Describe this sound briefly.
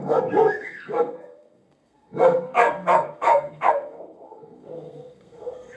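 Shelter dogs barking in repeated bouts.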